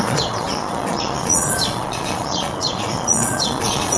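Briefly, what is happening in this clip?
A flock of house sparrows chirping continuously around garden feeders.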